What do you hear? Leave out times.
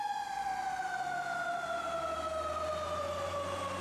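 Federal Signal Q mechanical siren on a fire engine, coasting down in long, slow falling wails that nearly die out.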